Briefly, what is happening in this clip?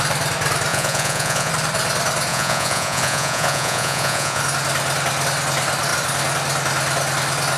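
2007 Harley-Davidson Road King Classic's Twin Cam 96 V-twin idling steadily through an aftermarket exhaust.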